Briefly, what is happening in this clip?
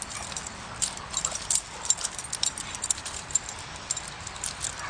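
Two dogs play-fighting on gravel: irregular scuffling and crunching of paws on the gravel, with occasional short dog vocalisations.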